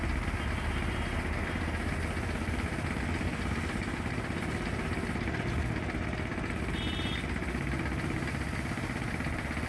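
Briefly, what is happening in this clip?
An engine running steadily with a low rumble.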